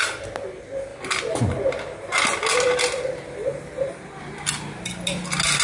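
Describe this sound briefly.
Dusky lory giving about five bursts of harsh, noisy chatter, with quieter gaps between, while it is being stroked by hand.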